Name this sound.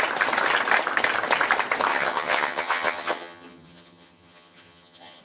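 applause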